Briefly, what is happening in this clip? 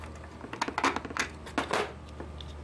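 Small hard 3D-printed plastic parts handled and fitted together on a wooden table.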